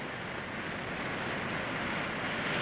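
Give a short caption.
Surf washing in swells.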